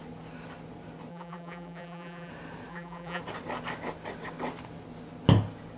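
Nozzle of a liquid glue bottle scraping across cardstock in a quick run of short scratchy strokes as glue is laid on, then one dull thump near the end.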